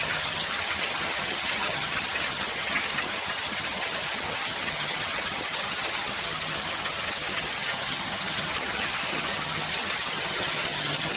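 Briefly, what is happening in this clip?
Soft rain falling steadily on a zinc roof, a dense patter of drops.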